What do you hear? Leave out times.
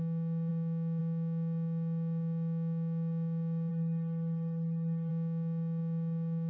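Phone-speaker cleaning tone: a loud, steady, unchanging low-pitched tone, played to shake dust and water out of a phone's speaker.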